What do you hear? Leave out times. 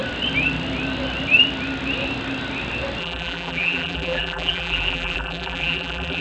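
A chorus of Puerto Rican coquí frogs, many overlapping two-note "co-kee" calls.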